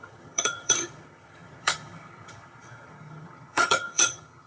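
Metal spoon clinking against a small ceramic bowl as a spoonful of ketchup is emptied into it: two sharp clinks about half a second in, one more midway, and a quick cluster of three, the loudest, near the end.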